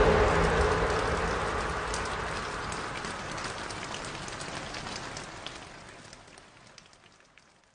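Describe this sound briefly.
Recorded rain.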